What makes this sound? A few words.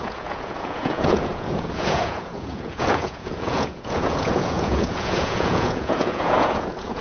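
truck tyres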